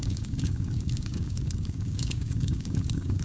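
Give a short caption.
Wood fire crackling: a steady low rumble with many sharp, irregular pops and snaps.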